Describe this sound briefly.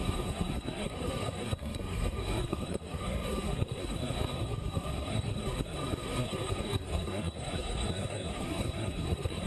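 RC plane's motor and propeller whining at steady throttle, heard from the onboard camera over a constant rush of wind.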